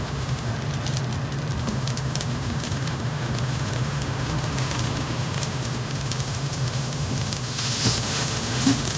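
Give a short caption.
Yaki manjū buns on a grill, the miso glaze sizzling and crackling over a steady low hum.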